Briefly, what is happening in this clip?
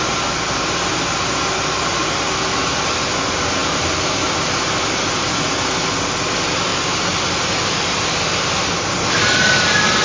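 Smart 1565 CNC vertical machining center running with a steady mechanical hum.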